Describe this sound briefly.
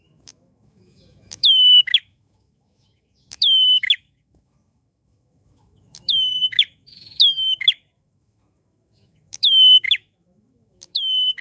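Caged prenjak klawu calling loudly and tirelessly.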